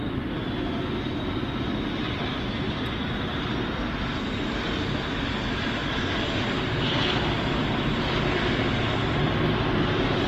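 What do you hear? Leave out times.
Two diesel-electric freight locomotives, G class G515 and B class B74, approaching and passing into the station under power. Their engines drone steadily and grow gradually louder as they near.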